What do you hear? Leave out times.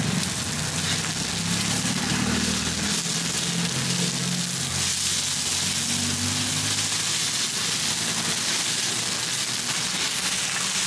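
Mussel omelettes (hoy tod) sizzling steadily in hot oil on a large flat pan.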